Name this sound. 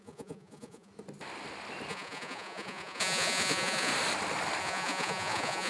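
rushing noise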